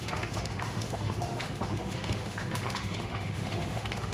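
Pot of thick egusi soup boiling on high heat, a steady run of small bubbling pops and crackles.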